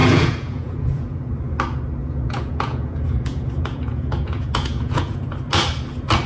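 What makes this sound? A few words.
screwdriver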